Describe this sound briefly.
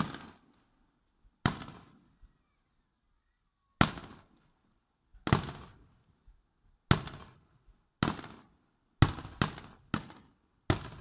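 Aerial firework shells bursting, over twenty sharp bangs at irregular intervals, sometimes two or three in quick succession, each trailing off in a short echoing tail.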